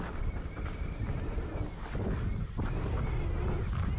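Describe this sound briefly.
Wind buffeting the microphone of a mountain bike descending dry dirt singletrack, over the rumble of the tyres on the trail and the bike rattling on bumps.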